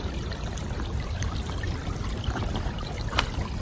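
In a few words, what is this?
stream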